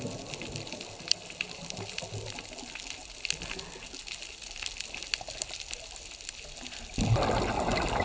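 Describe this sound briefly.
Scuba diver's breathing through a regulator underwater.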